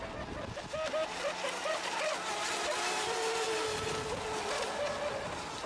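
Gasoline two-stroke engine of a radio-controlled model powerboat running at high revs as the boat speeds past and rounds a buoy. Its pitch warbles rapidly for a couple of seconds, then holds steadier.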